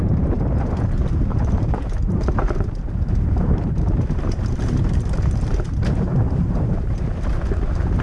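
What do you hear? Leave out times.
Fatbike ridden fast over a dirt forest trail: wind buffeting the microphone in a constant low rumble, with frequent knocks and rattles as the fat tyres and frame go over roots and bumps.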